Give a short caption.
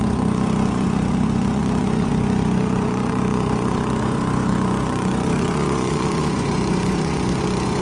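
Honda 2 hp single-cylinder four-stroke outboard motor running steadily at cruising speed, pushing a canoe along.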